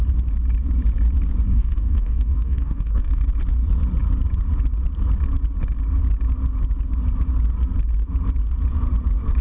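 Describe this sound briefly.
Steady low rumble of wind on the microphone and the mountain bike's tyres rolling over a gravel track covered in fallen leaves on a fast descent.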